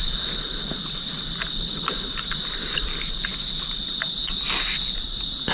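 Crickets trilling steadily on one high note, with a few faint ticks and rustles and a louder rustle right at the end.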